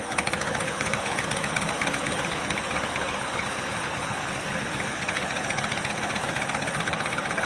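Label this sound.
vehicle engine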